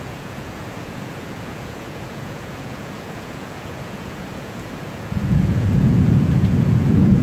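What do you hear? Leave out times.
Heavy rain falling steadily, a constant hiss.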